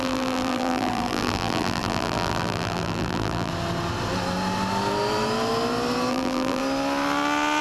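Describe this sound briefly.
Yamaha R6's inline-four engine racing hard, heard from on board with wind rush.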